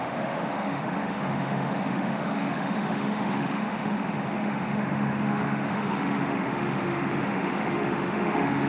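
Steady low engine hum over a broad city background noise, growing slightly louder toward the end.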